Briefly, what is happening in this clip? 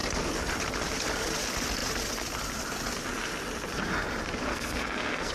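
Mountain bike descending fast on a wet, leaf-covered dirt trail: steady rushing noise from the tyres on wet leaves and soil and from wind on the camera microphone, with the bike rattling and knocking sharply over bumps.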